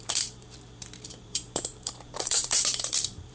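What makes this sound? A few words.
plastic supports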